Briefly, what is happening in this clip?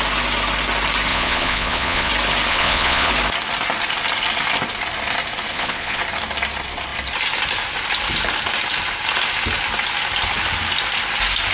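A metal spoon clicks against a glass bowl while seasoning is mixed into raw chicken.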